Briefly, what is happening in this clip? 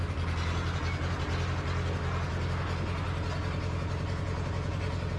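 John Deere 1010's four-cylinder diesel engine running, its speed stepping up and down a few times. The engine smokes heavily, which the owner traces mostly to the fourth cylinder.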